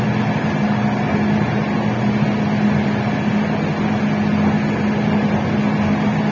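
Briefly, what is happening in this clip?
PKP Intercity passenger train running along the line: a steady rumble of wheels on rails under a constant hum.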